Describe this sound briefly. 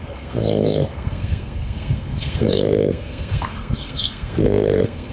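French bulldog snoring in its sleep.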